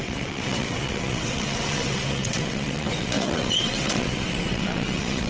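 Steady engine and road hum heard inside a moving car's cabin, with a few short knocks or clicks in the middle.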